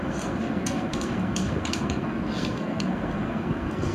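Chopsticks tapping and scraping on plates while picking up instant noodles: about ten short, sharp clicks at irregular intervals over a steady low background noise.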